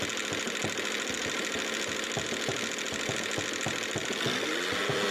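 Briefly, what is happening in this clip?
A small motor running with a rapid knocking rattle.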